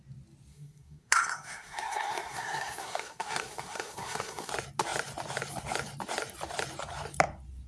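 A rooster crows in the background, starting about a second in. It lies over the irregular scraping and tapping of a metal whisk stirring batter in a bowl.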